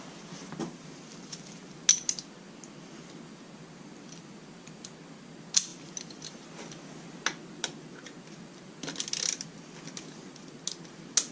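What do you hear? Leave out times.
Irregular small metal clicks and clinks, with short stretches of rustling, from hand tools and brake parts being handled at a dirt bike's rear brake caliper during a brake pad change.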